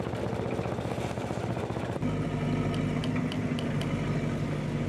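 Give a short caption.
Construction-site noise dominated by a steady engine running, with the sound shifting abruptly a few times.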